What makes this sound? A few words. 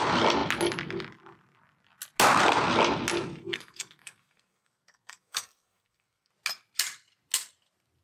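pistol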